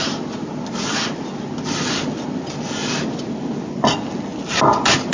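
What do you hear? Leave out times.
Knife cutting a green onion on an end-grain wooden cutting board.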